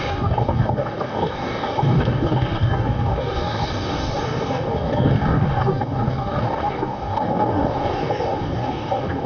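Underwater sound on a dive: a diver's exhaled air bubbling and gurgling, swelling about every three seconds, over a steady low hum.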